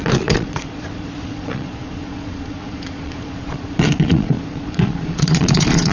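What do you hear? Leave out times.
A small screwdriver driving the bottom-cover screws back into a Lenovo Slim 7 Pro X laptop, with the cover being handled. The sound comes in three spells of rapid clicking and scratching, with quieter pauses between them.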